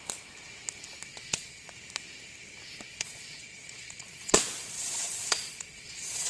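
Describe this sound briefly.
Bamboo canes bursting in a campfire.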